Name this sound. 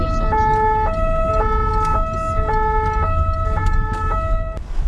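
siren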